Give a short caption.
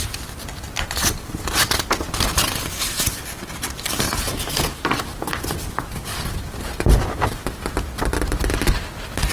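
Clear plastic packaging bag crinkling and rustling under the hands, with paper leaflets and an instruction booklet being handled and opened.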